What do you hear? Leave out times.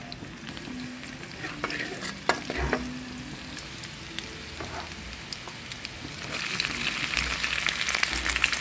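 Garlic, onion and ginger sizzling in hot oil in a wok, stirred and scraped with a metal spatula.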